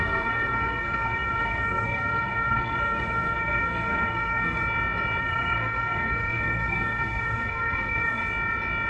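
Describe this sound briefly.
Railway level crossing warning bells ringing steadily, their bell-like tones held without a break, over a low rumble.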